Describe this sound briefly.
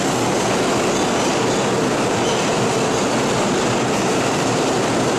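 New York City Subway R62A train pulling out of a station, a steady loud rumble of its motors and wheels on the rails as the cars pass.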